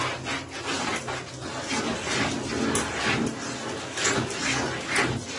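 Wooden spatula stirring flour into cake batter in a bowl: irregular scraping with soft knocks against the bowl.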